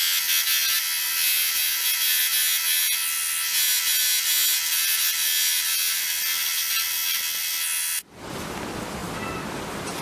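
Belt grinder running with a steady high whine and hiss as a small steel spacer is ground to shape against the belt. The sound cuts off suddenly about three-quarters of the way through, leaving only faint room tone.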